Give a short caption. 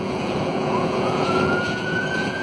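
Cabin sound of a Scania K230UB bus under way: its DC9 diesel engine rises in pitch several times as the ZF Ecomat automatic gearbox works through the gears, over a steady howl from the radiator fan.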